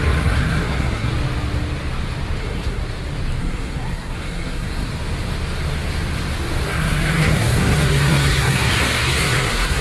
Muzha, Taipei - Bus stop
in front of the Bus stop, Sony PCM D50 + Soundman OKM II
Wenshan District, Taipei City, Taiwan, 30 September 2013, ~15:00